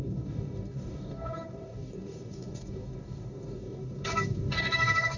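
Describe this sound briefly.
Steady low rumble of engine and road noise inside a moving Suzuki car's cabin.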